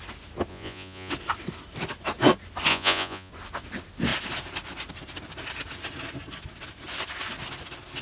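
Small wooden jigsaw puzzle pieces clicking and scraping on a wooden tabletop as hands tip and spread them out. The clatter is loudest about two to three seconds in, then settles into a steady rattle and shuffle.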